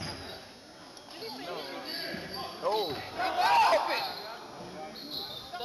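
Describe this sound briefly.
Basketball bouncing on a hardwood gym floor, with spectators' shouts ringing through a large hall.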